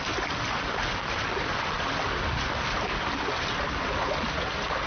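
Rain falling steadily onto shallow floodwater, with water splashing as someone wades through the flooded lane.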